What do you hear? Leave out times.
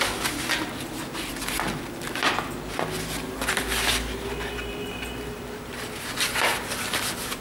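Hand handling of a fabric drawstring pouch and the rope shoelaces drawn out of it: soft rustling and rubbing with a few sharp taps and clicks.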